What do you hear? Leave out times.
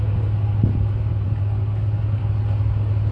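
A ship's engine running steadily, a deep even hum.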